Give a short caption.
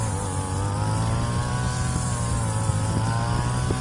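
Small two-stroke brush cutter engine running while cutting grass.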